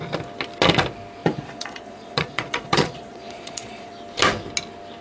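Irregular clicks and snaps of pliers prying plastic connector housings and brass pins off a washing machine motor drive circuit board, with a few louder cracks among them.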